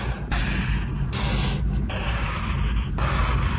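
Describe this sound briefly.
Close-up paper and sticker handling: stickers peeled from their backing sheet and rubbed down onto a journal page with the fingertips, giving a string of short scrapes and rubs of varying length.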